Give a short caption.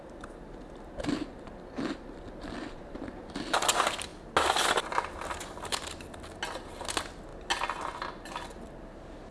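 Crisp-baked small square pastries being handled on a metal baking tray and dropped into a paper-lined wicker basket.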